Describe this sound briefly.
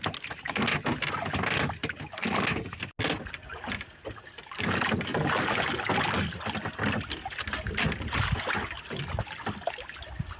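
Water slapping and sloshing against the hull of a drifting bamboo-outrigger fishing boat, with irregular knocks and rustles as a fishing line is handled over the side.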